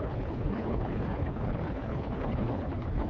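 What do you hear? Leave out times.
Motorcycle riding at speed: a steady rush of wind buffeting the microphone over the low rumble of the bike.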